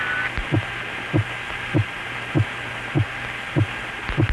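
A steady heartbeat, one low thud about every 0.6 seconds (roughly 100 beats a minute), over a constant radio hiss with a faint steady high tone. A couple of sharp clicks come near the end.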